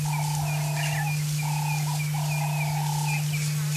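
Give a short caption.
Frogs calling.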